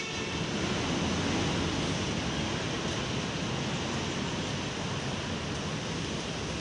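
Steady wash of heavy city road traffic noise, with no distinct events standing out.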